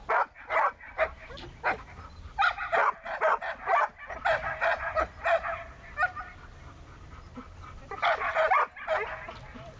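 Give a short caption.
Siberian husky barking and yipping over and over at a hide box, with several longer runs of rapid barks broken by short pauses. These barks are a search-and-rescue dog's bark alert.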